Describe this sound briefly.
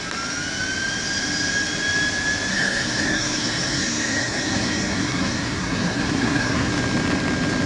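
Boeing 767-300ER jet engines spooling up for takeoff, heard from inside the cabin.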